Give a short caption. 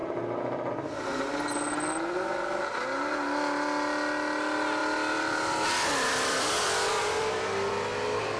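Mercedes CLS55 AMG's supercharged 5.5-litre V8 accelerating hard under full throttle, heard from inside the cabin.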